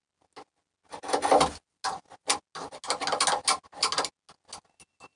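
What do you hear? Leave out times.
Sharp, irregular clicks and small scrapes of a blade tool picking and paring at the corner of a freshly sawn birch joint.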